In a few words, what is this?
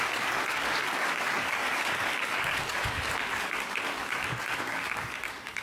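applause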